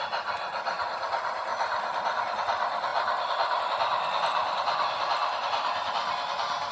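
HO scale model train running past, a steady clattering rush as its passenger cars roll by on the track.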